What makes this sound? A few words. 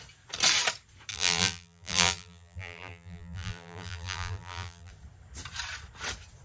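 shovel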